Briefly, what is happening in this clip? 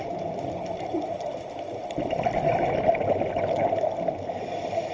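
Scuba diver breathing through a regulator underwater.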